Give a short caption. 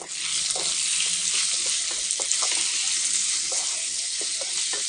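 Raw hand-minced chicken keema sizzling in hot oil in a metal pot, just added to browned onion and garlic, while a wooden spoon stirs it with short scraping clicks against the pot.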